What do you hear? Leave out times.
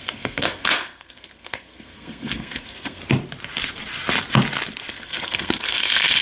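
Cardboard Apple Watch box being unwrapped by hand.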